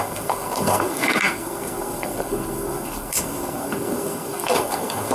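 A handful of light clicks and knocks, spread out with quiet in between; the sharpest is a single click a little past the middle.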